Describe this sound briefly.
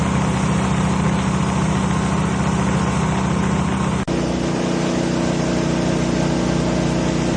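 Outboard motor pushing a canoe along at speed, a steady engine tone over the rush of water and spray along the hull.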